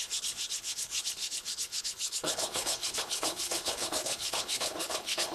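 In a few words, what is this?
sandpaper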